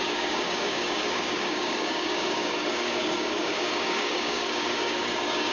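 Grizzly G0602 benchtop metal lathe running steadily, its motor and gearing giving a constant hum with several steady tones, while a cutting tool is fed into the spinning workpiece to take a light cut.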